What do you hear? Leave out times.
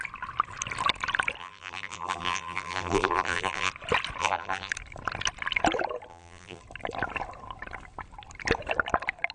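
Seawater sloshing and gurgling over a waterproof action camera's housing as it dips in and out of the water at a kayak's side. It comes in irregular surges with short splashy spikes and a few brief lulls.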